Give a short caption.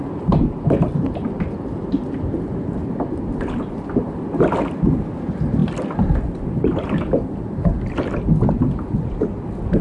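Small waves slapping and lapping against the hull of a small plastic boat, with irregular light knocks and splashes.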